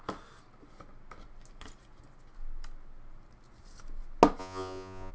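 Trading cards and rigid plastic card holders being handled, making light scattered clicks and rustles, with one sharp tap about four and a half seconds in.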